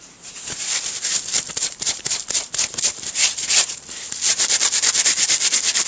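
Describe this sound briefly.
Inky stamp being scrubbed clean with a wipe on a cutting mat.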